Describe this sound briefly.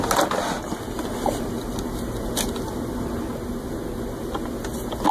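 Sharp clicks and knocks of steel pliers gripping and tugging the wire-reinforced vacuum hose on a plastic elbow of a Rug Doctor carpet cleaner.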